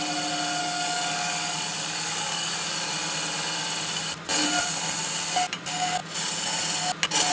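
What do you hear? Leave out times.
A wood lathe running while a hand-held turning tool cuts the spinning wooden goblet blank, a steady hiss of cutting.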